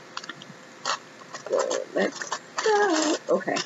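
A woman's voice making short wordless sounds and mumbles while she opens a beauty subscription box, with a few faint clicks of handled packaging in the first second.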